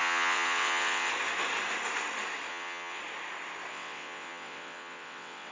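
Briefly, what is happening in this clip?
A 1991 BMY M931A2 5-ton 6x6 military truck with an 8.3-litre Cummins turbo diesel drives past.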